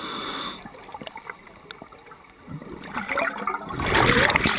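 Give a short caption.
A scuba diver breathing through a regulator underwater: inhalations hiss and exhalations gurgle out as bubbles.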